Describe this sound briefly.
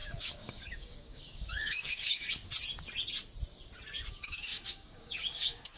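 Many small aviary birds chirping: a busy, overlapping stream of short, high chirps and tweets.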